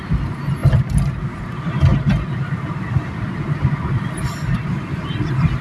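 Car interior road noise while driving: a steady low rumble of engine and tyres on the pavement, with a couple of short thumps about one and two seconds in as the car rides over the cracked road.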